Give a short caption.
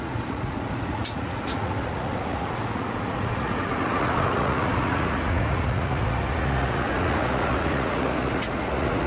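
Steady mechanical rushing noise with a low hum, broken by a few sharp clicks.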